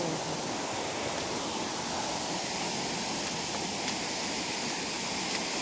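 Steady, unbroken rush of flowing water from a nearby creek and waterfalls.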